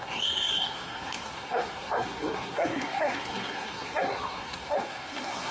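A dog barking: six short, sharp barks over about three seconds.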